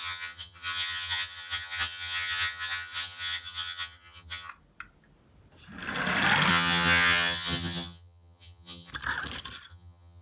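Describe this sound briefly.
Toy garbage trucks being handled: clusters of clicks, taps and rattles as they knock against each other, the cardboard box and a wooden board.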